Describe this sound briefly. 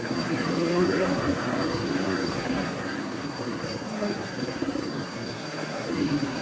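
Upright vacuum cleaner running as it is pushed back and forth over carpet along a wall. Its motor hum wavers in pitch as the load changes, over a steady high whine.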